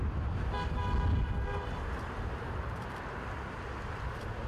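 A car horn sounds once for about a second, over loud street noise with a heavy low rumble.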